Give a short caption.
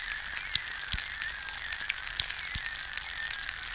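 An egg frying in a hot pan: continuous sizzling and bubbling with frequent sharp pops and crackles. A squeaky, warbling hiss wavers around one pitch throughout.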